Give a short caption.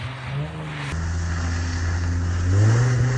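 Ford Mustang engine running.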